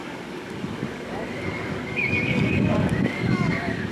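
A horse whinnies for about a second and a half, starting a little over two seconds in.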